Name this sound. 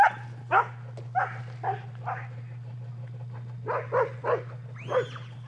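dog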